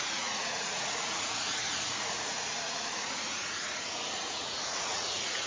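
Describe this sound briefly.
Pressurised pump sprayer hissing steadily as its wand mists traffic film remover onto a car's wheel and lower bodywork, with a few light clicks.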